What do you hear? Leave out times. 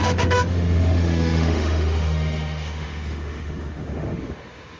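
Heavy diesel truck working up a steep grade as it passes, its engine pitch stepping between gears.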